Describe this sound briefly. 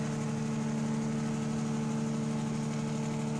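Heavy truck's diesel engine running steadily, heard inside the cab as a loud, even low drone while the rig coasts down a long grade.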